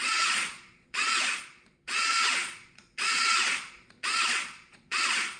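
Nerf Rapidstrike pusher motor and gearbox whirring in short bursts, seven in all at about one a second. Each burst starts abruptly as the main trigger is pressed and fades quickly on release as the motor coasts. This is the new three-microswitch wiring, under which the pusher sometimes stops before fully retracting.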